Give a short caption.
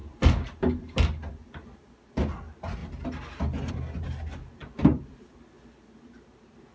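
Wooden sauna panels knocking and bumping as they are handled and fitted into place: a string of sharp wooden knocks.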